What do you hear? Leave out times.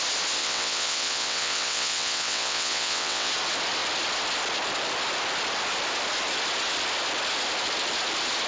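Loud, steady rush of wind and road noise from filming out of the open window of a car travelling at road speed.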